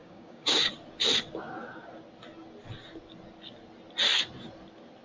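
Three short, sharp, hissy breath noises from a person: two in quick succession about half a second in and one more near the end. A faint steady hum runs underneath.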